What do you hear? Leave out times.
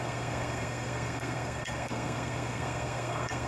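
A few light, sharp metallic clicks of a dimple pick working the pins of a 6-pin Corbin dimple lock cylinder held under a tension wrench.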